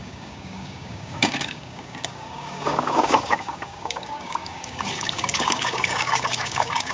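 Water splashing as a hand plunges a small die-cast toy car into shallow muddy water: separate splashes about a second and a half and three seconds in, then steady churning and sloshing from about five seconds on.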